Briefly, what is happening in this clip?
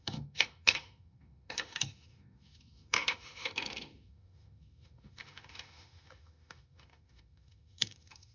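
Scattered clicks, knocks and light rattles of an opened-up old Weller soldering gun being handled: its metal tips, bulb holder and plastic housing shifting and tapping against a wooden tabletop. A few sharper knocks stand out.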